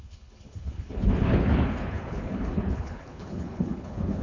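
A thunderclap about a second in: a sudden crack that rolls into a rumble and fades over a couple of seconds. Rain and a low rumble run beneath it.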